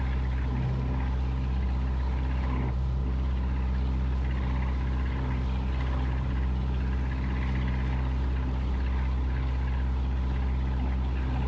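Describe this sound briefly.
A ship's engine running steadily: a loud, constant low drone with several steady humming tones that do not change in pitch.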